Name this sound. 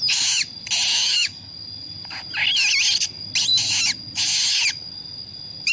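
cockatoo chick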